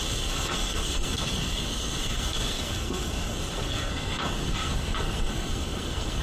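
Food frying in butter in a small pan, with a faint steady sizzle and scattered metallic clicks and taps as a metal spoon turns the pieces against the pan.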